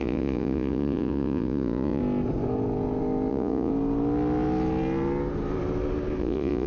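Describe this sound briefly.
Aprilia RSV4 Factory's V4 engine at road speed, its pitch rising and falling again and again as the throttle is rolled on and off through a run of curves, with wind noise over it.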